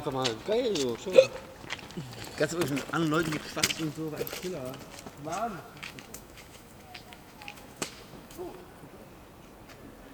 Berlin: Vermessungspunkt Maybachufer / Bürknerstraße - Klangvermessung Kreuzkölln ::: 24.06.2010 ::: 01:32
Berlin, Germany, 24 June 2010